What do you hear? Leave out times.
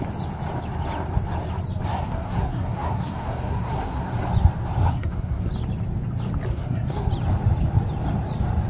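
Wet plaster being spread and smoothed on a wall with a hand float: repeated short scraping strokes.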